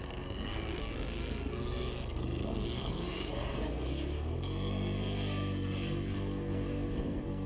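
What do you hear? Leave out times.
Yamaha Grizzly 700 quad's single-cylinder four-stroke engine running under way, its pitch climbing and falling as the rider opens and eases the throttle. Other quads' engines are heard ahead.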